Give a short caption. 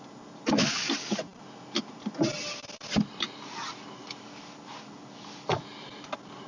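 Handling noise from a phone being moved while filming.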